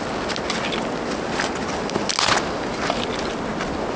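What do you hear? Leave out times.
Thin branches and twigs snapping as firewood is broken up by hand. There are a handful of sharp snaps.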